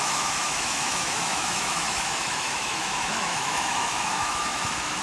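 Steady noise of a crowded exhibition hall with faint voices in it, as a model train runs on the layout.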